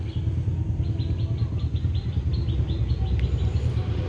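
A bird calling a quick, even series of short high chirps, about four or five a second, over a steady low outdoor rumble.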